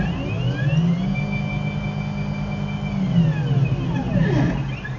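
Stepper motors of a CNC gantry driving the thread-laying head across the bed: a whine that rises in pitch as the axis speeds up, holds steady for about two seconds, then falls as it slows to a stop. Another short rise in pitch starts near the end as the next move begins.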